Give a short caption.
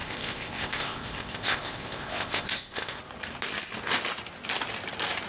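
Thin plastic zip-top bag crinkling as it is handled and opened, in irregular crackles with a few sharper snaps.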